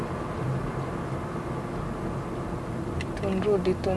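Steady road and engine noise inside a moving car's cabin, with a faint voice coming in near the end.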